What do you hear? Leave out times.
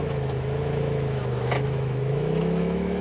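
Small off-road vehicle engine running under way on a dirt trail.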